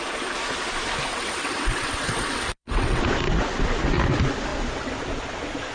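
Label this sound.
spring water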